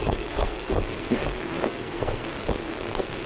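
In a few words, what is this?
cat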